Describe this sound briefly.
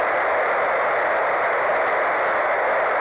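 Steady static hiss from a VHF FM radio receiver tuned to the International Space Station's downlink, heard between the astronaut's replies while no voice is coming through. The hiss is even and unchanging, narrow and mid-pitched like a radio speaker.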